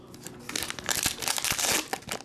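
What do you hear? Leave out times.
Foil trading card pack wrappers being torn open and crinkled by hand, in repeated bursts with short pauses between them.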